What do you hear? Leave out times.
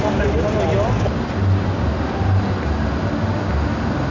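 Outdoor street ambience.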